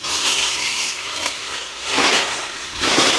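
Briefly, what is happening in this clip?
Durston X Mid Pro 2+ tent's stiff Dyneema (DCF) fabric crinkling and rustling as it is handled and unfolded.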